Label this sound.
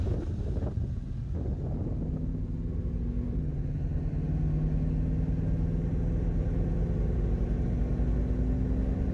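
car engine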